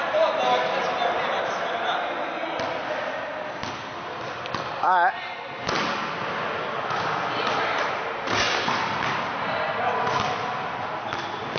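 Basketball bouncing on a hardwood gym floor, irregular single thuds a second or so apart that echo in the large hall, with a few harder hits near the end.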